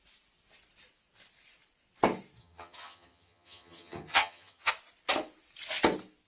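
A steel plastering trowel working wet mortar against a concrete wall and floor: about five sharp knocks and scrapes, starting about two seconds in, over a faint steady high hiss.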